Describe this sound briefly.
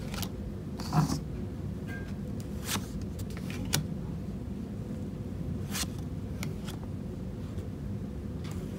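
Pokémon trading cards sliding against one another as they are flipped through one at a time.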